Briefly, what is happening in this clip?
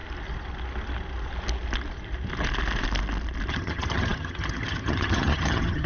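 A mountain bike rolling fast along a dirt singletrack, heard from a camera mounted on the bike or rider: wind buffets the microphone with a steady low rumble over the hiss of the tyres, and the bike clicks and rattles over bumps.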